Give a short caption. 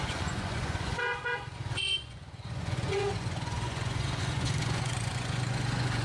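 Motorbike engine of a Cambodian tuk tuk running steadily in city traffic, heard from the passenger carriage.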